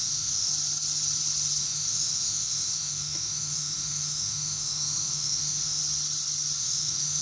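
Steady, unbroken chorus of 17-year periodical cicadas (Brood X), a high-pitched drone at an even level.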